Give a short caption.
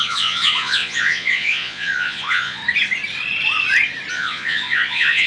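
Many caged songbirds chirping and singing at once: a dense chorus of quick overlapping whistles and chirps that never pauses.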